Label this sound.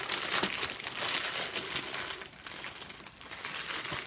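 plastic bag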